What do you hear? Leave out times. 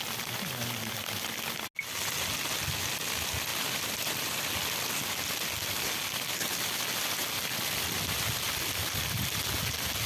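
Hail pellets falling and striking a nylon tent's flysheet and the ground around it.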